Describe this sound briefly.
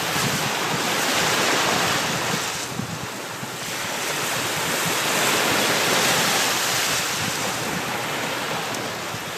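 Ocean surf washing on a beach.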